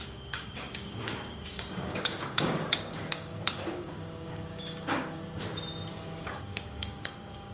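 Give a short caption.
Hand hammer striking cast metal motorcycle brake shoe castings held against a block, knocking off the casting scrap: irregular sharp metallic clinks and knocks with brief ringing, over a steady low machine hum.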